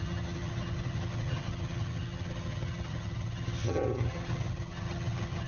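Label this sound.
diesel locomotive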